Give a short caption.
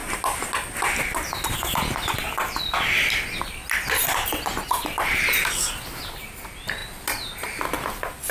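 A run of irregular light taps and clicks.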